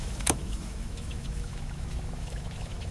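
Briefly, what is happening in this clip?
Whopper Plopper topwater lure being reeled across the water, its spinning tail churning and plopping at the surface with a pouring, gurgling sound, over a steady low rumble.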